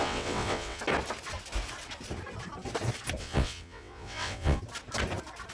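Knocks and thumps of furniture being handled, about five or six at irregular intervals, the loudest about a second in.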